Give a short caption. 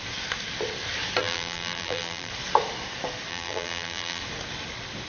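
Wooden spatula stirring fish pieces, onion, ginger and garlic frying in oil in a nonstick pot: a steady light sizzle under scattered scrapes and taps of the spatula.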